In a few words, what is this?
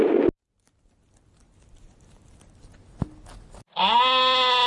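pigeon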